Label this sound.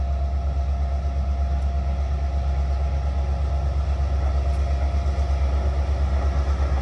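diesel locomotive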